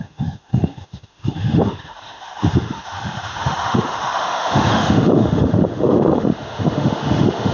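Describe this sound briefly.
Wind gusting on the microphone over the hiss of sea surf breaking on rocks below a cliff, with irregular low buffeting.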